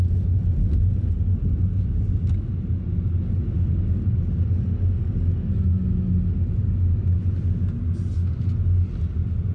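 Car driving at moderate speed, heard from inside the cabin: a steady low rumble of engine and road noise.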